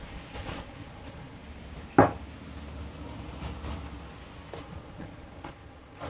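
Eating at a table: scattered short clicks of wooden chopsticks against a plastic cup-noodle tray, and mouth noises. About two seconds in there is one louder knock as a ceramic mug is set down on the table.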